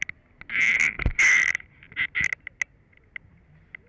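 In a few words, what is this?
balloon burner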